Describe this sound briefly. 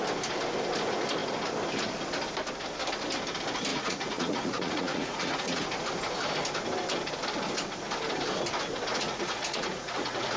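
Škoda-built class 434.1 2-8-0 steam locomotive under way, heard from its cab: a steady hiss of steam with constant rattling and clanking from the cab and running gear.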